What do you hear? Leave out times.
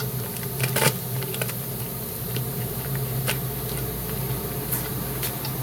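A dog gnawing on a plastic bottle: scattered small crackles and clicks of the plastic.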